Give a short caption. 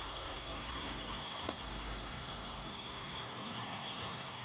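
Hoover Air Steerable upright vacuum cleaner running with a steady high-pitched whine while its airflow is still blocked by a clog, giving little suction.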